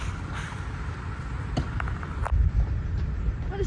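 Wind rumbling on the microphone, with three short sharp knocks in the middle.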